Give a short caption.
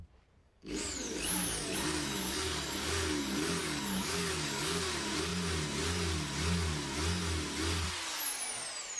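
Electric drill with a masonry bit boring slowly into a pebble clamped in a drill vice.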